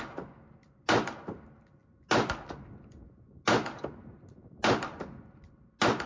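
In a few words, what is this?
rifle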